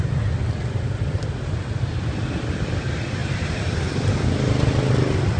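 Steady low rumble of street traffic and engines, with an engine note swelling briefly about three and a half seconds in.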